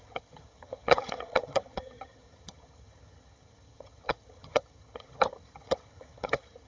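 Footsteps on gritty concrete: short sharp scuffs and crunches, irregular at first, then settling into a walking pace of about two steps a second.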